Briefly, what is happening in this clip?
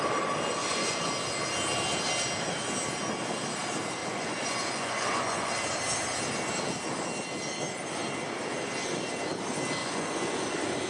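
Airliner engines running steadily: a continuous rushing noise with a faint high whine.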